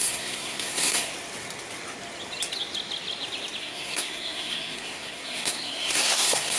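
Leaves and undergrowth rustling in short bursts as plants are picked by hand, loudest near the end. A bird trills faintly in the middle, a quick run of high notes lasting about two seconds.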